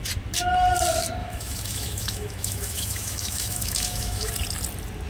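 Water poured from a plastic jug onto the soil of potted plants, trickling and dripping, with a low rumble of wind on the microphone.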